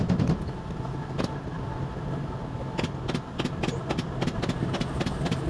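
Large tailor's shears snipping through upholstery fabric in a run of quick, sharp clicks. The clicks are few at first and come thick and fast from about three seconds in, over a steady low hum.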